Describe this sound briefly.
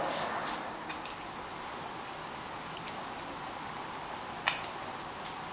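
Nail clipper snipping a tiny Maltese puppy's nails.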